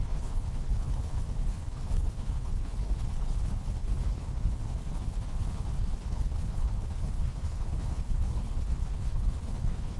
Berlin, Tempelhofer Feld - former shooting range, ambience
01:00 Berlin, Tempelhofer Feld
Deutschland, 2 June 2020, 01:00